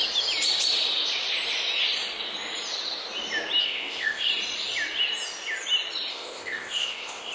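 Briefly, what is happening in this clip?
Several songbirds singing at once, a dense chorus of short high chirps and trills over steady background hiss.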